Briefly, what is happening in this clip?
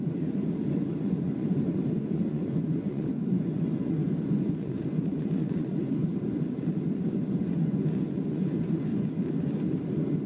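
Boeing 737-800 at takeoff thrust heard from a cabin seat over the wing: its CFM56-7B engines and the airflow make a steady, low-pitched rush through lift-off and the climb, with a faint thin whine above it.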